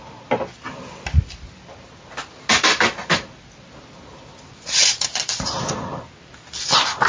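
Paper banknotes rustling as they are handled, in a few short bouts of rustling and light clicks, the loudest about two and a half seconds in.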